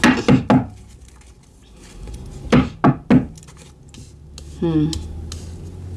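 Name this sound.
tarot cards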